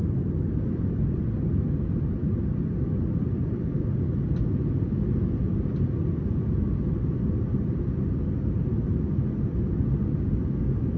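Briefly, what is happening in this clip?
Airbus A321-231 cabin noise in flight: its IAE V2500 jet engines and the airflow make an even, steady low rumble.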